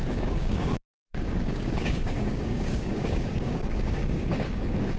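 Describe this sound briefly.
Loud wind rushing and buffeting over the microphone from a moving vehicle, over the vehicle's running noise.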